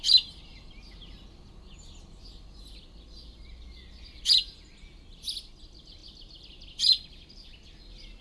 Vions, France - An hour in Vions village with sparrows, during a long summer evening
We are in a small village of Savoy, France. A bucolic garden focus everything beautiful and pleasant you can think about evoking a warm summer evening. After a tiring very hot day, crushed by weariness, come with us, rest on the terrace under the linden tree. Gradually a delicate freshness returns. You will be cradled by the sparrows, and progressively arrives the summer months nightlife : frogs and locusts.
Au sein de ce petit village, un écart bucolique comporte tout ce qu'il peut exister de beau et d'agréable en une belle soirée chaude d'été. Après une journée harassante de chaleur et écrasé par la fatigue, venez vous reposer sur la terrasse, sous le tilleul, avec peu à peu une sensible fraicheur qui revient. Vous serez bercés par les piaillements des moineaux, qui graduellement s'éteignent en vue de laisser la place à la vie nocturne des mois estivaux : les grenouilles et les criquets.
June 2017